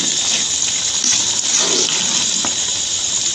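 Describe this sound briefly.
Basmati rice and chicken stock boiling in a steel pot: a steady bubbling with scattered small pops.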